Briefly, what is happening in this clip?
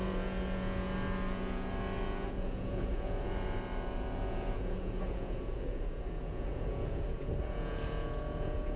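Porsche 944 race car's inline-four engine driven hard, heard from inside the cockpit: the note climbs with the revs and drops back sharply several times through the gears, over a steady low rumble.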